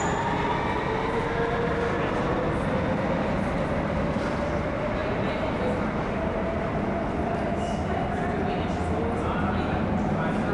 Frederiksberg, Denmark - Copenhagen metro
The Copenhagen metro, into the Fasanvej station. It's very quiet because Danish people use bikes to commute.
16 April 2019, 10:30